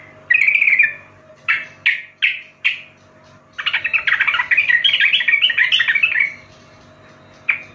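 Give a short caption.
Yellow-vented bulbul singing in bursts of rapid chattering notes.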